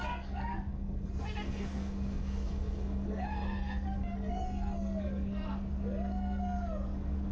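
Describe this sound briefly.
Steady low drone of a ship's engines and machinery, with water splashing in the pool and voices calling out a few times.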